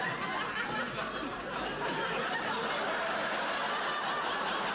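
Studio audience laughing, long and steady.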